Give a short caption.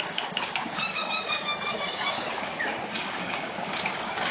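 Nias hill myna calling in a varied string of whistles, squawks and quick clicking notes over a steady hiss.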